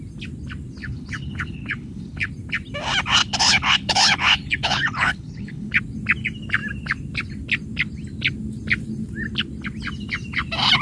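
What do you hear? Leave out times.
Jungle bush quail calling in three bouts of rapid, repeated harsh notes.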